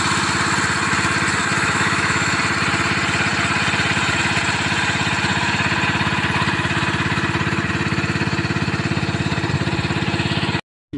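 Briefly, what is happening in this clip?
Small engine-driven water pump running steadily at a constant speed, draining the pond.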